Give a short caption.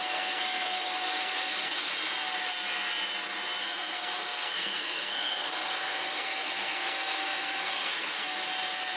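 A few knocks.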